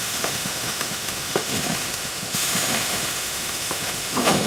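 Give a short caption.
Center-cut pork chops sizzling on a hot grill as their edges are charred, a steady hiss broken by a few light knocks.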